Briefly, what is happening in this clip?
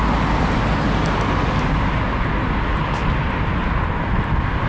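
Steady road-traffic noise from cars passing on a street.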